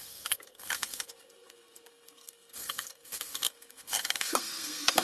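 Cordless drill driving a pocket-hole screw into wood, its motor running with a wavering whine for about a second near the end. Before it, a few knocks and clicks of the drill and boards being handled.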